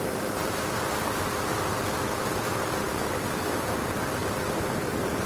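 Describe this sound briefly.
Helicopter running steadily, heard from aboard, with rotor and wind noise.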